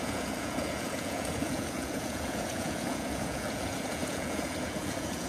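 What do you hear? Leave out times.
Small spring creek running steadily over a shallow riffle.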